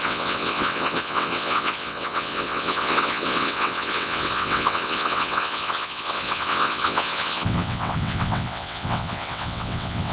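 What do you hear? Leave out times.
Water from an old coal-exploration borehole gushing out of a rusty pipe under its own pressure, with no pump: a loud, even rush.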